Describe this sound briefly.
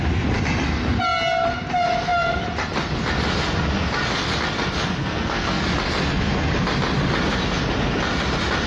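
Passenger train led by a diesel locomotive running through at speed.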